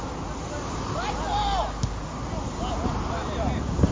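Players' shouts on a football training pitch: a few rising-and-falling calls in the middle, over a steady low rumble, with a single sharp knock about two seconds in.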